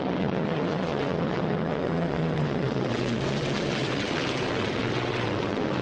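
Aircraft flying over with a steady engine drone. The hiss grows brighter in the middle of the pass, and the engine's pitch drops toward the end.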